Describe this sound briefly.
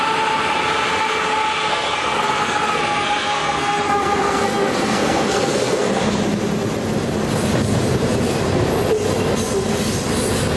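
A diesel-hauled freight train passing close by. Its locomotives go past first.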